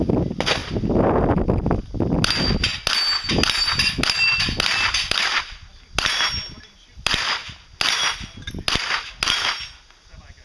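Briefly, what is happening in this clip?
Gunfire at steel targets.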